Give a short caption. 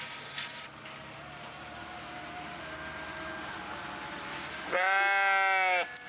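Sheep bleating.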